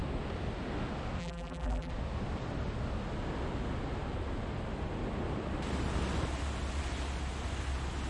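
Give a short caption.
Turbulent whitewater rushing and churning in the outflow below a hydroelectric powerhouse, a loud steady rush of water.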